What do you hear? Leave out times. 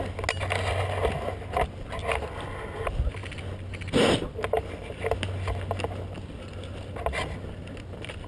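Movement noise of a player pushing through weeds and brush.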